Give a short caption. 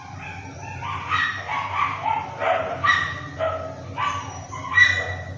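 Repeated short, high-pitched animal cries and yips, a dozen or so in quick succession with rising and falling pitch, over a steady low hum.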